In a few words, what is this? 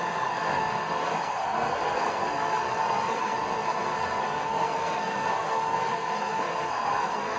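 electric drill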